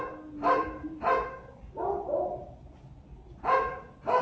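A dog barking repeatedly, short sharp barks about every half second, with a pause of about a second past the middle.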